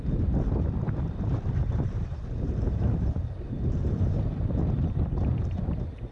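Strong wind buffeting the microphone: a loud, gusty low rumble that rises and falls, easing briefly near the end.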